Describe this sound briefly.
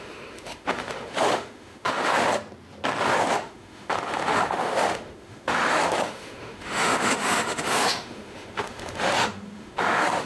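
Pair of wooden wool hand cards combing wool.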